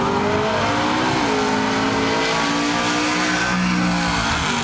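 Drag-race cars accelerating hard down the strip at full throttle. Their engines rev up through the gears, the pitch climbing and then dropping back at each shift, about one and a half seconds in and again near the end.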